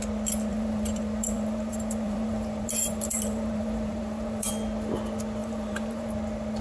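Light metallic clicks and clinks, scattered and brief, with a small cluster about two and a half seconds in and the sharpest one near the middle, as new steel brake pad hardware clips are handled and fitted on a rear disc brake caliper bracket. A steady low hum runs underneath.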